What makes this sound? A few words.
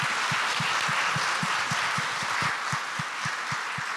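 applause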